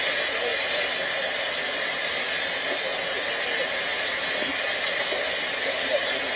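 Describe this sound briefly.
Steady hiss with faint, indistinct voices beneath it.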